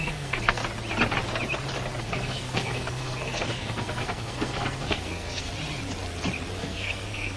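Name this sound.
footsteps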